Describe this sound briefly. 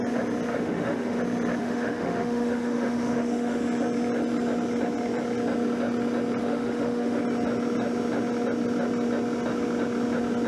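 Milling machine spindle driving a 1¾-inch corn-cob roughing end mill through a cast iron straight-edge casting on a roughing pass about 30 thou deep. It makes a steady, even hum with a constant tone under the gritty grinding noise of the cut.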